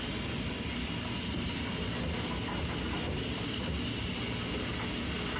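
Steady low rumble and hiss of kitchen background noise, with a few faint ticks.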